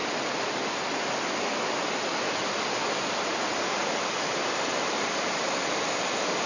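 Shallow river rushing over a rocky riffle, a steady, even rush of water.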